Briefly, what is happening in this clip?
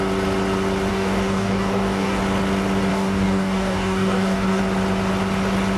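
Loaded dump truck's diesel engine running steadily under load.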